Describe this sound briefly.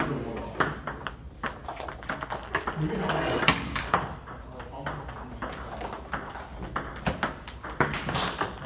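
Table tennis balls clicking off paddles and the table, many quick hits in an irregular run.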